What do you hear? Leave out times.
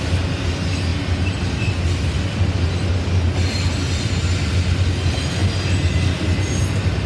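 Norfolk Southern double-stack intermodal freight train passing at steady speed: a continuous low rumble of the cars rolling on the rails.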